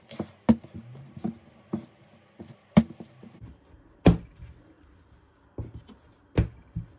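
Soft bread dough being kneaded and rolled by hand on a pastry mat on a table: a series of sharp knocks of hands and dough against the table, four of them loud and one to two seconds apart, with softer knocks in between.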